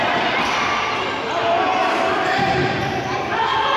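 Voices of spectators and players calling out over one another in an echoing sports hall, over the thuds of a futsal ball being kicked and bouncing on the court.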